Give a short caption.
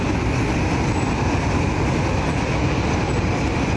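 Busy road traffic with double-decker buses passing close by.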